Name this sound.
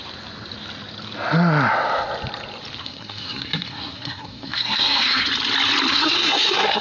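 water splashing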